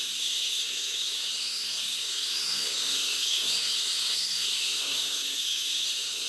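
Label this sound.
quadcopter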